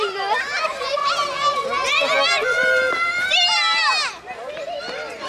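Many children's voices shouting and calling out together, with long drawn-out high shouts in the middle, then quieter near the end.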